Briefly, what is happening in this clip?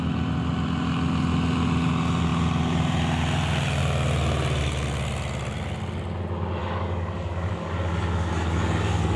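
Single-engine floatplanes' piston engines and propellers droning as they fly low past.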